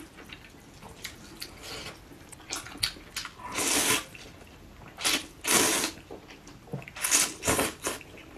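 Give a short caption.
Close-miked eating sounds: soft, wet chewing and small lip and mouth clicks on a soft sausage.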